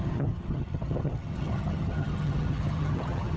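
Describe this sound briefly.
Honda motorcycle engine running steadily at cruising speed, heard from the rider's seat with road and wind noise.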